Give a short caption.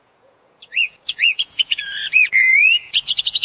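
Rainbow lorikeet calls.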